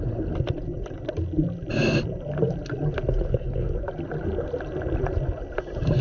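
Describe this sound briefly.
Scuba breathing heard underwater through a camera housing.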